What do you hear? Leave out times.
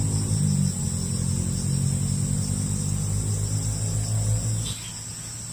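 A steady, high-pitched drone of forest insects such as crickets.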